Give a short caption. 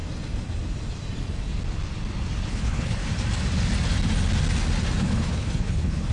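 CSX intermodal freight train's container well cars rolling past close by, steel wheels on rail making a steady low rumble.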